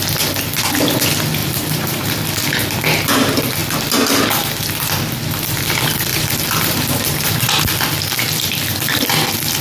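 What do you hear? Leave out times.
Boiled eggs deep-frying in hot oil in a metal kadhai: a steady crackling sizzle. A steel ladle knocks and scrapes against the pan now and then as the eggs are turned and lifted out.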